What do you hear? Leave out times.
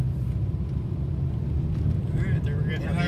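Steady low rumble of a car's engine and tyres heard from inside the cabin while driving.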